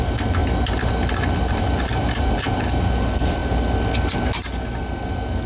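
Small metallic clicks and clinks, irregular and scattered, from a precision screwdriver and the thin metal caddy rail of a 2.5-inch laptop hard drive as the caddy is unscrewed and taken off the drive.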